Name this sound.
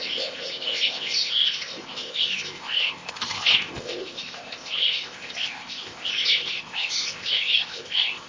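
canary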